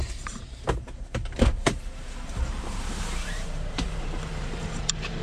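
A few sharp knocks and clicks of someone climbing out of a car's cabin through an open door, then a steady rushing noise with a low hum joining near the end.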